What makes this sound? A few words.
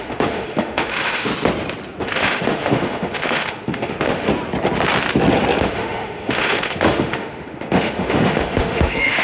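fireworks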